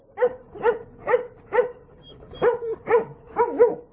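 Black German Shepherds barking: a run of short, sharp barks about two a second, a brief pause about two seconds in, then a quicker run of barks.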